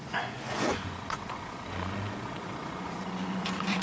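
A steady low engine hum that grows slowly louder over the last two seconds, with a single click about a second in.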